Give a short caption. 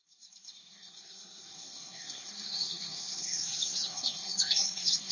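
A chorus of birds chirping and trilling, with many quick, high-pitched rising and falling notes.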